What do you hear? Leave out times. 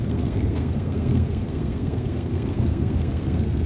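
Steady low rumble of a moving vehicle's engine and tyres, heard from inside the cabin.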